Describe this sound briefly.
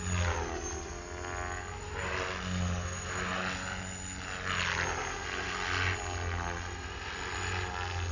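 KDS Innova 550 electric RC helicopter with 520 mm main rotor blades flying 3D aerobatics: the rotor blades slap the air over a steady thin high whine, the sound swelling and fading as the helicopter turns and passes.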